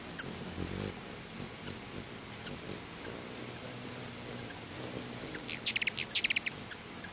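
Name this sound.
hummingbird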